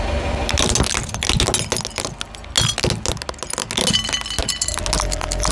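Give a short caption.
Hard plastic cracking and snapping as it is crushed under a car tyre.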